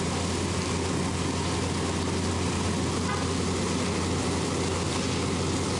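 Onion and tomato tadka sizzling on a large iron tawa over a burner: a loud, steady hiss with a low roar under it.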